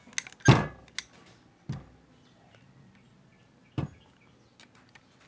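Metal clicks and knocks from a Stanley Heavy Duty hand riveter being handled and worked during reassembly: a sharp clack about a second in, a few lighter knocks after it, and faint ticks near the end.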